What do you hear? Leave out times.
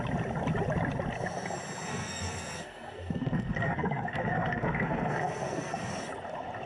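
Scuba diver breathing through a regulator underwater.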